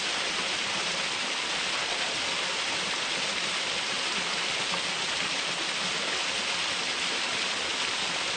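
Water falling over the upper drop of a waterfall, a steady, even splashing hiss with no breaks or changes.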